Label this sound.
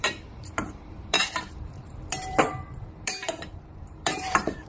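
mixing bowl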